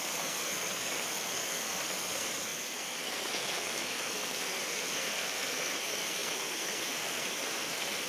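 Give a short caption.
Heavy rain pouring down, a steady loud rushing hiss.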